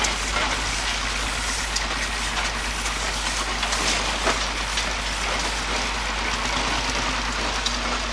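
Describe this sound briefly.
Old tractors and steam traction engines running together in a steady mixed engine noise.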